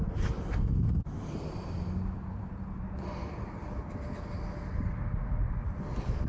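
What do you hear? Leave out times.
Close-up handling noise of gloved hands turning a small dug-up find in front of the microphone, with rustling, faint clicks and the finder's breathing.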